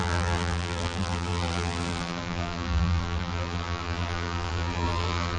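Road traffic on a wet street: cars driving past with steady engine hum and tyre noise. A louder low rumble comes a little past the middle.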